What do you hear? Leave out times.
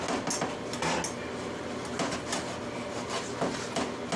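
Wire whisk clicking and scraping against a stainless steel sauté pan in irregular taps, as butter is whisked into a reduced cream sauce off the heat. A steady hum runs underneath.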